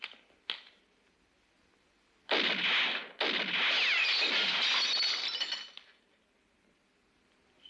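Glass bottles smashing in a film sound track: a few small clinks, then two loud crashes of shattering glass, the second lasting a couple of seconds.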